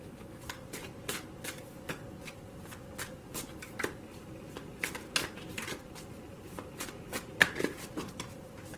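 A deck of tarot cards being shuffled hand to hand, overhand style: an irregular run of light card slaps and clicks, a few a second.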